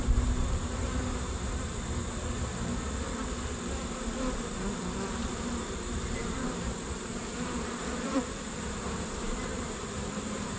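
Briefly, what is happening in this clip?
Honey bee swarm buzzing steadily as bees fly around the cluster hanging on a wooden box.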